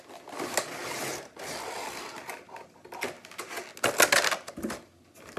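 Cardboard box and clear plastic packaging of a nail practice hand rustling and crackling as it is unpacked by hand, with a louder clatter about four seconds in and a sharp knock near the end.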